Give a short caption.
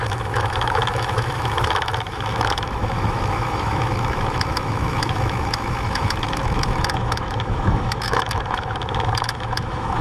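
Mountain bike riding over a loose, rocky dirt trail: steady crunch of the tyres on gravel with constant clicking and rattling from the bike, heard close up through a rider-mounted GoPro.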